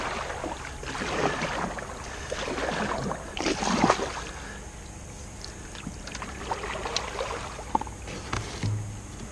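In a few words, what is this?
kayak paddle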